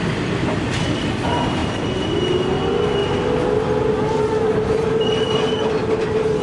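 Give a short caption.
Electric locomotives running past with a long steady high tone.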